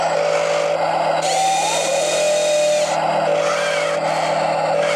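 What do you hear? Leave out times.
Electric motors of a Huina radio-controlled wheel loader whining as it drives into a soil pile and raises its loaded bucket. The whine steps up and down in pitch as the drive and arm motors start and stop, over a steady low hum.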